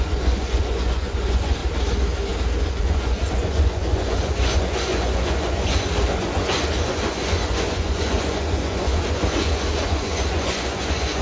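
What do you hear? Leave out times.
Steam locomotive running at steady speed, heard from inside its cab: a continuous low rumble of the running gear and wheels on the rails, with a thin steady squeal from the wheels over it.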